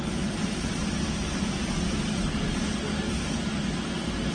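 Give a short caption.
Inside a GO Transit bilevel passenger coach, a steady low rumble and hum as the train rolls and slows into a station.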